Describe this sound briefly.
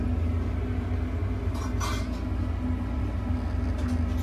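Cat purring steadily as it is stroked, a low continuous rumble.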